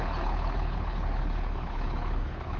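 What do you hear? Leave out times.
Heavy diesel construction machinery running steadily and loudly.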